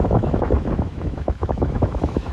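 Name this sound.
wind and surf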